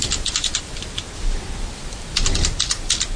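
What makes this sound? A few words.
computer keyboard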